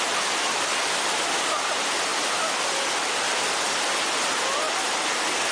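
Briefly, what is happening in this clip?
Mountain waterfall pouring over rocks into a pool: a loud, steady rush of white water that never lets up.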